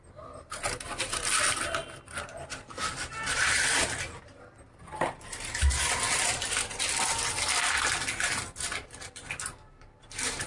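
Paper or plastic packaging crinkling and tearing as it is handled, in two long stretches of rustling and a short last crackle about ten seconds in.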